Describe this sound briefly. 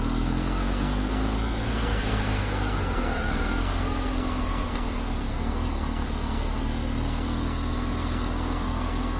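BMW GS boxer-twin motorcycle engine running while riding, its pitch rising and falling several times as the throttle and speed change, over a heavy low rumble.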